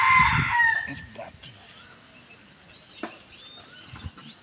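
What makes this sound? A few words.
rooster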